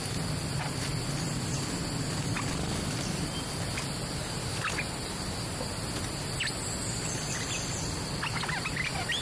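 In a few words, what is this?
bulbul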